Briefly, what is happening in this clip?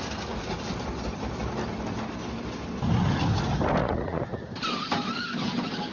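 Roller coaster trains running along steel track, heard in a string of short clips.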